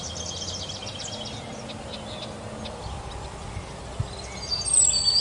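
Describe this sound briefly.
Small birds chirping and trilling in short, high-pitched phrases.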